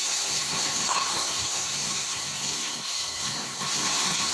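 Boiled jute leaves sizzling in hot oil with fried cumin, garlic and chilli in a metal kadai, a steady hiss as they are stirred with a metal spatula. There is a short clink about a second in.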